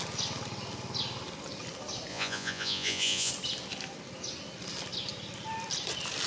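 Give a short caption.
Outdoor ambience.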